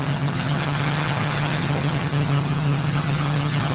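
A steady low hum under an even rushing noise, typical of wind on the camera microphone outdoors.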